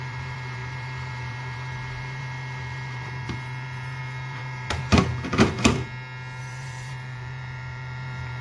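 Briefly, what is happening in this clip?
Hot air rework station blowing steadily, a constant hum with a few steady whining tones, heating components on the laptop motherboard.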